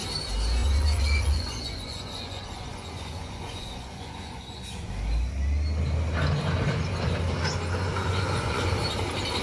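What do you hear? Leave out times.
Heavy earthmoving machinery at work.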